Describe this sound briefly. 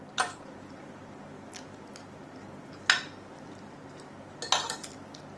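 Metal fork and spoon clinking and scraping against a ceramic plate while eating, in scattered sharp clinks.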